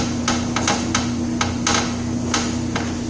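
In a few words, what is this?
ATV rear axle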